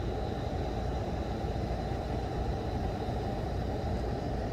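Lit burner of a Coleman propane camp stove running steadily, a low, even rumble of the gas flame under a pan of melting paraffin wax.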